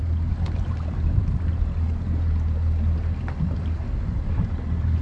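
Twin Mercury Verado 300 V8 outboards idling with a steady low hum, under a haze of water and wind noise, with a few faint ticks.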